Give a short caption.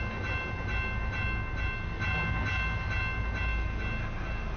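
Train sounds: a steady low rumble of a train.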